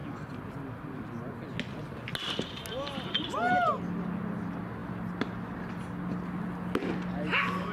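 Ballfield chatter: voices calling out in long drawn-out shouts, with two sharp pops, the louder one near the end being a pitched baseball smacking into the catcher's mitt. A steady low hum comes in about halfway.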